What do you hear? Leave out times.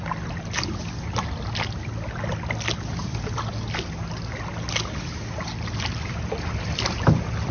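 Kayak being paddled.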